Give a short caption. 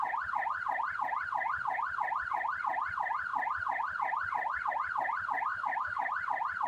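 Australian police car siren in yelp mode.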